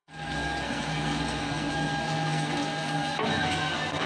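Steady mechanical whirring with a low hum around the Merlin V-12 of an unlimited hydroplane before it fires, with two sharp pops about three and a half and four seconds in.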